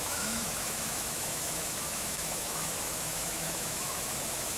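Fountain water jets arcing and spraying into a shallow pool: a steady rush of falling, splashing water.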